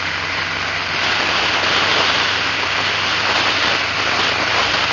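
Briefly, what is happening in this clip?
Steady wind and road noise from a moving vehicle, picked up by an onboard microphone, with a low steady hum underneath; the loudness swells and eases a little.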